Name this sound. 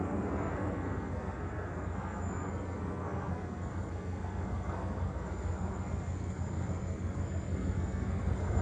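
jet aircraft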